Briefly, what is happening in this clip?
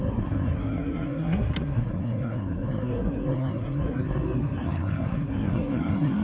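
Turbocharged inline-six BMW 335i engine heard from inside its cabin during a full-throttle roll race, with road and wind noise.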